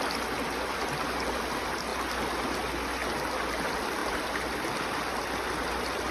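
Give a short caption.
River water rushing over boulders in shallow rapids: a steady, even rush of flowing water.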